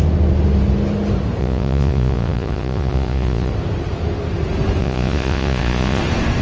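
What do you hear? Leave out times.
Steady engine and road rumble heard from inside a moving city bus.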